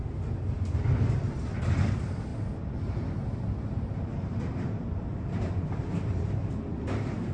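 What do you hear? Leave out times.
Cabin of a Schindler 7000 high-speed traction lift travelling fast in its shaft.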